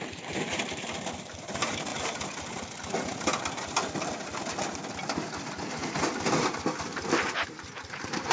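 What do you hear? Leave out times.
Small engine driving a grinder that crunches up cassava, running steadily with continuous grinding.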